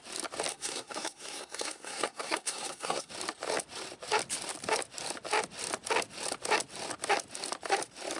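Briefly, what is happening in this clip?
Bow drill in use: a wooden spindle grinding in a wooden hearth board, capped by a high-carbon steel belt-buckle bearing block.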